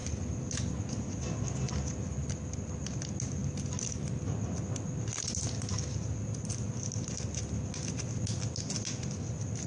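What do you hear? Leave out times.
Plastic drinking straws clicking and rustling faintly as hands fit cut straw leaf pieces onto a stem, in irregular small ticks and taps with a few sharper clicks.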